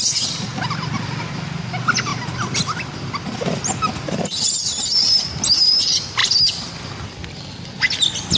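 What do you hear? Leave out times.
Baby monkey giving shrill, high-pitched squeals.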